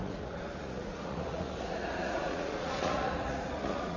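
Marker pen drawing on a whiteboard: short scratchy strokes, with a few higher squeaks around three seconds in.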